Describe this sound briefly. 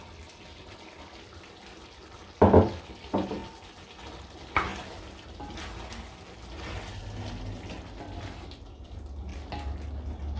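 Cooking sounds at an enamelled cast-iron pot of pork stew: a faint steady simmer, broken by a few sharp knocks of cookware against the pot.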